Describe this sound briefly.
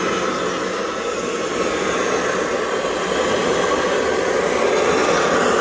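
Pressurized pump-type kerosene stove burner running on waste cooking oil.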